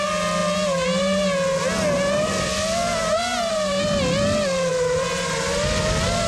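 FPV quadcopter's motors and propellers whining, the pitch rising and falling smoothly as the throttle changes, heard from the onboard camera.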